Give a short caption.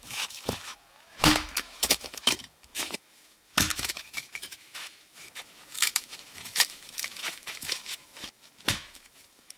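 Hatchet splitting firewood: about a dozen sharp, irregularly spaced chops, with smaller cracks of splitting wood between strokes.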